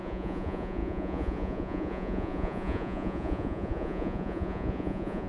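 New York City subway train running, a steady, even low rumble that holds without breaks.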